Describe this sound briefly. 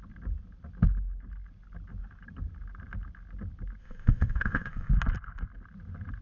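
Water lapping and slapping against a plastic kayak hull, with wind buffeting the microphone. There is a steady uneven rumble.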